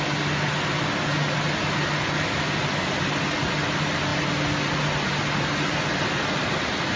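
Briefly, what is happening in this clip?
Leisuwash 360 touchless car wash machine at work.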